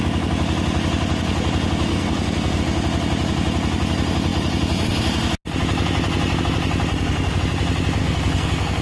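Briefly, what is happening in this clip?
Small single-cylinder diesel engine running steadily at a constant speed, driving a portable band sawmill.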